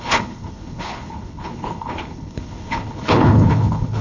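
Hands working a dryer's rubber drive belt onto the motor pulley against the spring-loaded idler pulley. There is a light click just after the start, soft handling noise, then a louder clunk and rattle lasting about half a second near the end.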